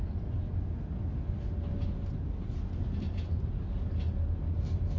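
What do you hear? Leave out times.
Inside a Scania articulated city bus under way: the engine and tyres give a steady low rumble, with scattered rattles and clicks from the cabin.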